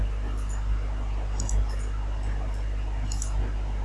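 Two faint computer mouse clicks, about a second and a half apart, over a low steady hum.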